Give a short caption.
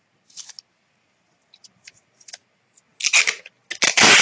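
Clear tape being handled and torn.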